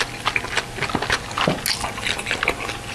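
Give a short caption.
Close-miked eating of malatang.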